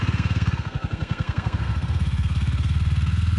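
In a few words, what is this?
motorcycle engine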